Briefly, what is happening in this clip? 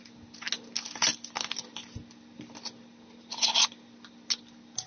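Makeup packaging being torn open and unwrapped.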